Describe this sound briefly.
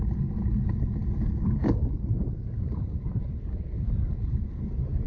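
Steady low rumble of a cyclocross bike being ridden over rough ground, with wind on the microphone and scattered clicks and rattles.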